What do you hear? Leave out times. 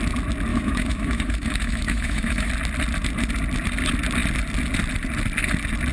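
Steady rumble of wind buffeting a bike-mounted camera's microphone, together with mountain bike tyres rolling and crunching over loose gravel.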